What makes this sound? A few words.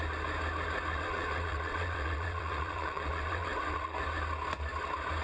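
go-kart engine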